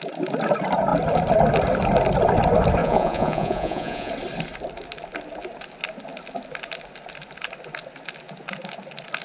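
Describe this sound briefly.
Underwater water noise.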